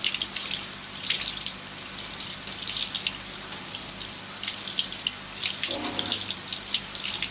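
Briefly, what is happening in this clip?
Handheld shower head spraying water over a dog's coat, running steadily with constant spattering and splashing into the bathtub.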